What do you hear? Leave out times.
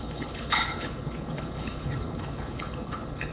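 Close-miked chewing and biting of steamed mussels, with wet mouth sounds and scattered sharp clicks and taps.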